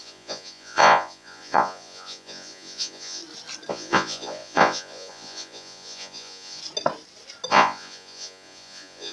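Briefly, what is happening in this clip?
Hands kneading minced meat in a ceramic bowl, with irregular knocks and clinks against the bowl.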